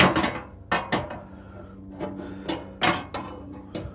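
A loose sheet-steel fender section being handled and set against a bench: a series of short, sharp metallic knocks and clunks at irregular intervals.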